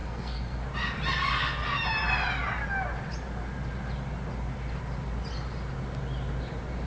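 A rooster crowing once, about a second in: one call of about two seconds whose pitch falls at the end.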